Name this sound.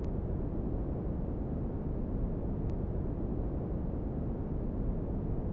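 rumble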